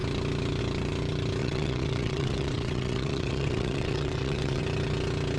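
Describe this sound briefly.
Outrigger boat's engine running steadily underway, a constant droning note.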